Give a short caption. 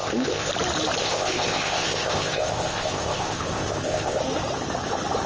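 Water trickling and gurgling steadily, as from a small fountain or stream.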